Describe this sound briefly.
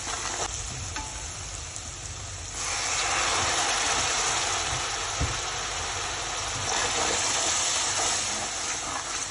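Saag, garlic and spices frying in oil in a kadai on high flame, sizzling steadily while a spoon stirs them, with a few sharp knocks of the spoon against the pan.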